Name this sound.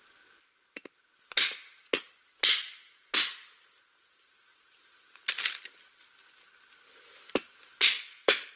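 axe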